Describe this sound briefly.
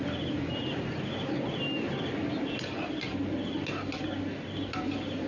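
Metal mesh skimmer clinking and knocking against a frying pan as boiled macaroni is scooped out of the water, a dozen or so sharp irregular knocks. A short chirp repeats steadily in the background.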